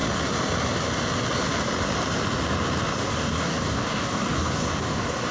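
Portable camping gas stove burner on a propane-butane cartridge running at full flame: a steady roar, with faint scattered crackles from the frying pan above it.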